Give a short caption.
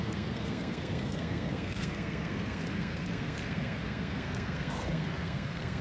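Steady low rumble with a faint hum, like a distant engine, with a few faint clicks.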